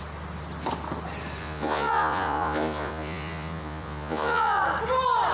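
Tennis rally on grass: sharp racket strikes on the ball about a second apart, some followed by a player's voiced grunt or shout, over a steady low hum.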